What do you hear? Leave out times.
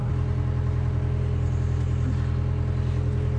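Backhoe's diesel engine running steadily under hydraulic load as it carries a sawn beam hung by a chain from the bucket.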